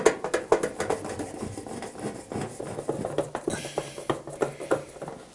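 Quarter-inch nut driver turning a screw into a dryer's sheet-metal lower front panel: a quick, irregular run of small scratchy clicks and ticks.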